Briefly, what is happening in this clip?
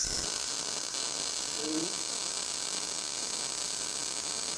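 Gas-shielded MIG welding arc from a Blue Demon BLUEARC 140MSI 110 V inverter welder running a bead.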